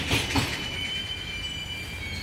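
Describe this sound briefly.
Freight train of tank cars rolling slowly past, its wheels squealing in thin, high tones that waver and shift in pitch over a steady low rumble, with several sharp metallic clanks among the cars.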